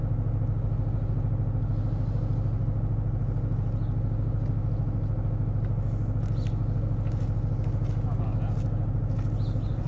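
An engine running at a steady idle: a low, even hum.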